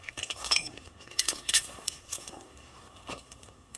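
Scattered light metallic clinks and rattles of a ratchet strap's hook and ratchet being handled.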